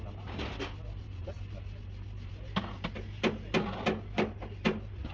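A series of short rasping strokes, one near the start and then about six in quick succession from about three seconds in, over a steady low hum.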